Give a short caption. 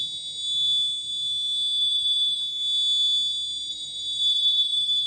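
Piezo buzzer on an embedded safety-alarm board sounding one steady, shrill, high-pitched tone, the alert raised by the board's earthquake (vibration) sensor.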